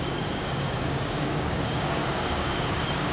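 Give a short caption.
Thermoforming machine and factory equipment running with a steady low hum.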